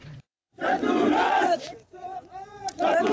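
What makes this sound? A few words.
crowd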